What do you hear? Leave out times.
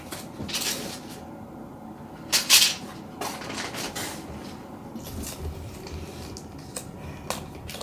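Hands preparing a cat's medicine and food.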